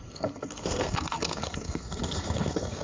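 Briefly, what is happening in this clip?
Irregular crunching and clicking of feet on a gravel path, with a sheep's hooves and the wheels of its wheelchair among them.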